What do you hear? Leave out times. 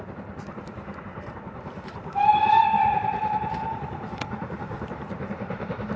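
Steam locomotive hauling a passenger train.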